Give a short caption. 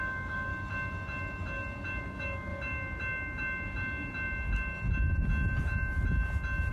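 Railroad grade-crossing warning bells ringing steadily for a train approaching the station, with low wind rumble on the microphone.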